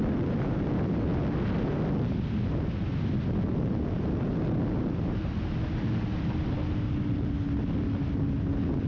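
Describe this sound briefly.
Sport motorcycle engine heard from onboard at a steady road pace under heavy wind noise.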